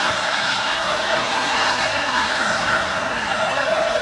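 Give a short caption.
Embraer E175's twin General Electric CF34-8E turbofans whining at idle as the airliner taxis.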